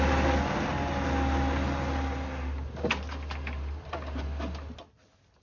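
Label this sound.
car engine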